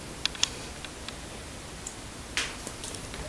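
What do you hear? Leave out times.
A few faint, sharp taps and clicks at irregular intervals as a finger taps the touchscreen of a 7-inch Android tablet.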